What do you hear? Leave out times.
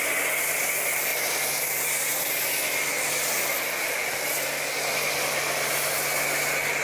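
Aimex D7 1800-watt electric pressure washer running, its foam cannon spraying thick shampoo foam in a steady hiss, with the pump motor's low hum underneath.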